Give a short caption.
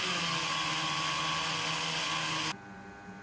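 The small DC motor spinning the cutting blade of a home-built remote-controlled robot lawn mower.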